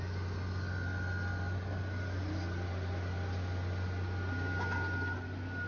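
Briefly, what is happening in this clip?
Heavy truck diesel engines running steadily, with their pitch shifting as engine speed changes.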